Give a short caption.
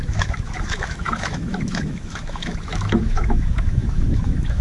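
Water lapping and splashing around a small outrigger canoe, with scattered small clicks and a low wind rumble on the microphone.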